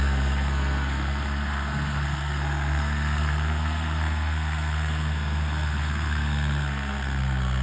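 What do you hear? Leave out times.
Compact tractor's diesel engine running hard under load as it strains to pull a loaded trailer out of soft ground.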